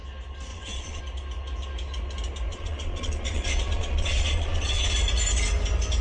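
A DB Cargo Class 67 diesel locomotive passes on its own, its EMD two-stroke V12 engine running, with wheel and rail noise. The sound builds steadily and is loudest about five seconds in, as the locomotive draws level and goes by.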